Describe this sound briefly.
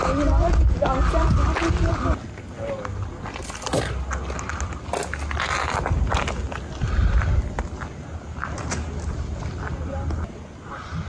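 Footsteps scuffing and crunching on concrete grit, irregular and fairly quiet.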